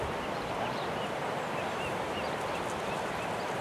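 Steady outdoor background hiss with faint, short high bird chirps scattered through it.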